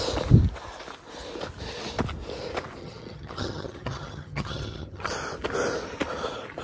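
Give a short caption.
Footsteps crunching on a rocky dirt trail, with a hiker's heavy breathing from the uphill climb.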